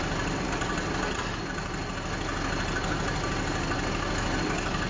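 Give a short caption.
1936 Fordson N tractor's four-cylinder side-valve engine idling steadily.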